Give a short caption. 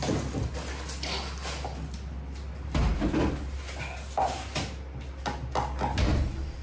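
Knife chopping through raw chicken on a cutting board.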